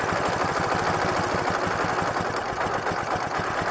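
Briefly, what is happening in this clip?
Ural motorcycle's flat-twin engine idling steadily while the ignition timing is adjusted at the distributor.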